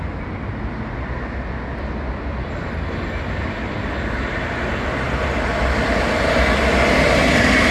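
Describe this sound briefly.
Two coupled NS ICMm (Koploper) electric multiple units running through the station without stopping.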